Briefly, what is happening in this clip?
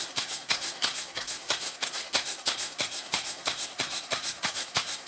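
Petter Handyman 2¼ hp paraffin oil engine, believed built in 1910, running steadily: its single horizontal cylinder firing with an even, rapid mechanical clatter.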